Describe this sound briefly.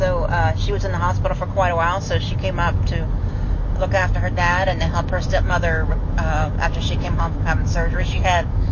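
A person talking over the steady low rumble of road and engine noise inside a moving car's cabin.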